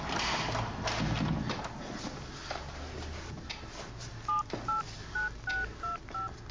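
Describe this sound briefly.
Mobile phone keypad tones.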